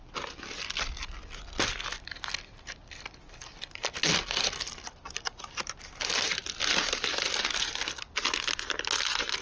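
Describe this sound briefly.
Paper and a plastic bag crinkling, rustling and tearing in a person's hands in irregular bursts while a pour-over coffee cone is set up with a filter and grounds.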